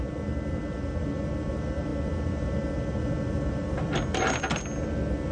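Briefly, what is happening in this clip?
Power tool spinning a socket to run a subframe bolt up into its threads: a steady motor whine with rattling that slowly grows louder.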